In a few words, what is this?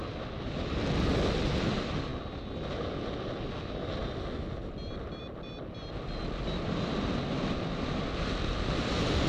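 wind noise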